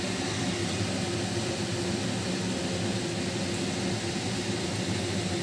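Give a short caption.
Steady whirring hum over a rushing hiss, like a kitchen fan running, unchanging throughout, with a few light clicks.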